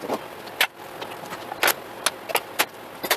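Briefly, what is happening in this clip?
Irregular sharp clicks and taps of a knife against a plastic cutting board and steel counter as a raw whole chicken is cut and handled for deboning.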